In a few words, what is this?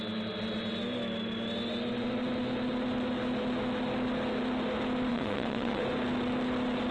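drone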